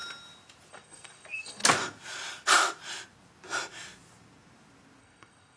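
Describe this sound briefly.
Knocks and rustling movement.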